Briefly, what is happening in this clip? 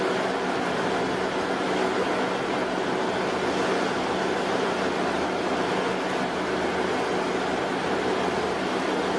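Class 158 Sprinter diesel multiple units running with their engines on at the platform, a steady diesel hum.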